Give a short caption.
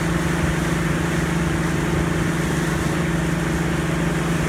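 A motorboat's engine running with a steady, even drone as the boat moves across open sea, over a constant rush of water.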